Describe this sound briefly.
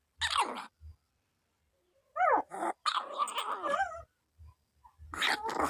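Week-old newborn puppies crying in short, wavering high-pitched calls, in four bouts.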